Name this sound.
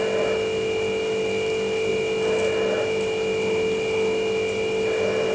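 electrical hum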